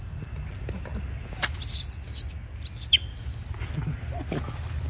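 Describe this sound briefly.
Macaque monkeys squealing.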